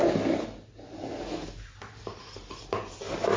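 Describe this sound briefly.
Cardboard smartphone packaging being handled: hands rubbing and sliding over the boxes.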